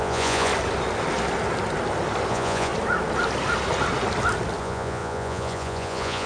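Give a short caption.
Small waves lapping steadily along a lake shore, mixed with wind.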